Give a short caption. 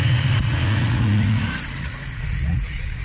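Off-road 4x4's engine held at steady high revs as it climbs over rocks.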